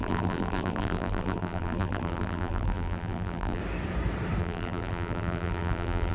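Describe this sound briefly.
Heavy diesel earthmoving machinery running steadily: a continuous low engine drone, with a few faint clicks and clanks.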